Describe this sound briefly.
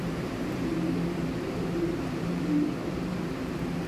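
TEMU1000 Taroko Express tilting electric train at an underground platform, its equipment giving a steady low hum.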